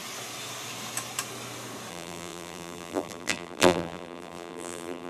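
Washing machine filling on a hot cycle, a steady hiss with a low hum. A few light clicks and knocks lead to one sharp thump like a door or cupboard being shut, about three and a half seconds in.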